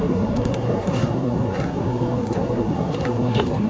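Computer mouse clicking: a few scattered, irregular clicks over a steady low background hum.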